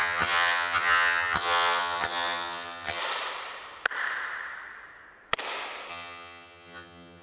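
Slow hand claps, about nine sharp claps spaced unevenly and growing sparser. Each one rings out in the long echo of a large, empty sports hall.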